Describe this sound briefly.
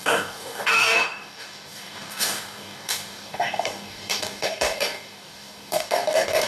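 A metal spoon scraping and tapping inside a clear plastic chopper container as chopped salsa is scooped out, in quick clusters of clicks and scrapes.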